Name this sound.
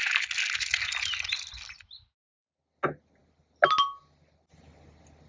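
seasoning packet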